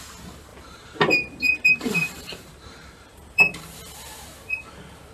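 Hand tools clinking and knocking against metal on a tractor engine as a water pump is fitted: a cluster of sharp clinks with a short metallic ring about a second in, another near the middle, and lighter knocks near the end.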